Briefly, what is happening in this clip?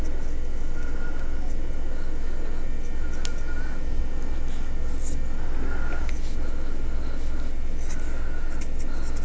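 Light handling sounds of painting a small model by hand: faint clicks and soft rustles over a steady low hum.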